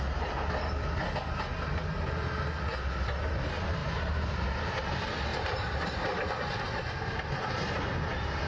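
Excavator's diesel engine running steadily at a demolition, a loud low rumble under constant noise.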